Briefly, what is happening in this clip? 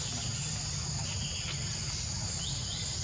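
Steady shrill chorus of insects, with a low hum underneath and a few faint, short rising chirps.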